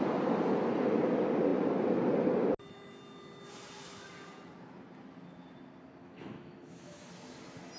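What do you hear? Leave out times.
São Paulo Metro Line 1 subway trains in an underground station.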